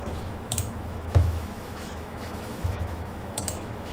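A few faint, sharp clicks, two of them doubled, with soft low thumps among them, the loudest about one and a half seconds in, over quiet room noise.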